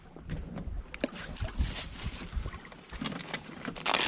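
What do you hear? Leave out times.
Water washing along the hull of a San Juan 21 sailboat under way, with wind on the microphone.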